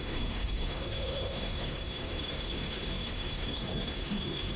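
A steady, loud hiss of outdoor background noise, with faint low voices about four seconds in.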